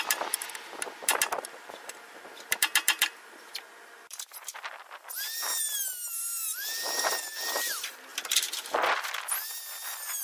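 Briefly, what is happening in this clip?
Metal work on the camshaft nose of a Ford 4.9 L inline-six: a grinder tool cutting away the metal collet left from the broken fiber cam timing gear.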